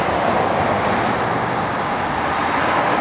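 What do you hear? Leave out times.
A slow line of police cruisers and cars driving past one after another, their engines and tyres growing louder and fading as each goes by.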